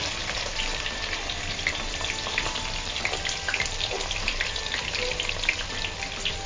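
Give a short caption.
Chopped red onion and minced garlic sizzling in hot refined oil in a kadhai, a steady frying sizzle full of fine crackles.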